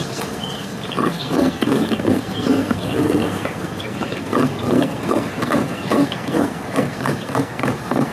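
Pencil scratching over fibreglass screen mesh laid on a cardboard box, in short irregular strokes, with the mesh rustling as hands hold it flat.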